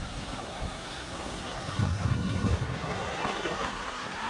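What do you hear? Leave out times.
Skis sliding over groomed snow while moving downhill, with wind buffeting the microphone.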